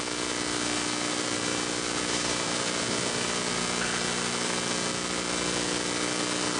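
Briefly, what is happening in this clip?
Steady electrical hum with a faint hiss from the church sound system, with no speech.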